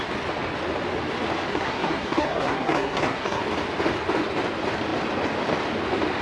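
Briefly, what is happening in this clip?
A Southern Pacific freight train's covered hopper cars rolling past, with a steady rumble of steel wheels on rail and a clickety-clack of wheels over the rail joints.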